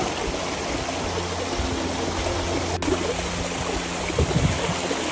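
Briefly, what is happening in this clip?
Steady rushing noise, like flowing water.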